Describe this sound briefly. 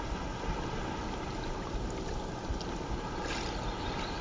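Calm sea water lapping faintly at the shore.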